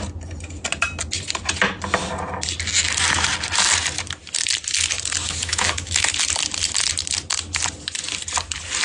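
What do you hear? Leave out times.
Crinkling and rustling of individually wrapped caramels in plastic wrappers as they are lifted out of a small metal tin and set down on a table.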